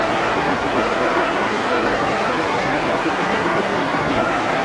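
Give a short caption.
Shallow river water rushing steadily over rocky riffles and gravel bars.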